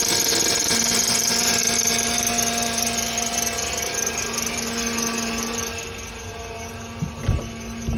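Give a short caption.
Power steering pump of a 2007 Honda Odyssey with the J35A7 V6 whining and squealing steadily over the engine idle on a cold start.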